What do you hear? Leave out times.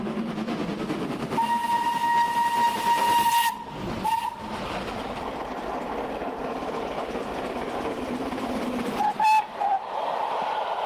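Steam locomotive running, with its whistle sounding.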